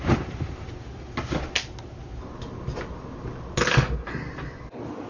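A few brief handling sounds, rustles and light knocks, with the loudest cluster about four seconds in.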